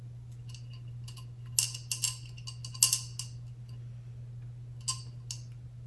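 Small faux pearls dropped one at a time into a glass vase, clicking lightly against the glass and the gel beads inside, with a brief glassy ring on some clicks. A dozen or so irregular clicks over a steady low hum.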